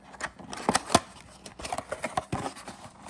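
Cardboard trading-card box being handled and its end flap pulled open: a string of crackles and sharp ticks, the loudest a little over half a second in.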